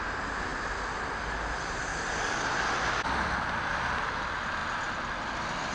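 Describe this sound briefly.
Road traffic: vehicles passing one after another.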